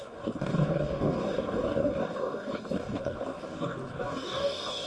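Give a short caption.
Scuba diver breathing through a regulator underwater.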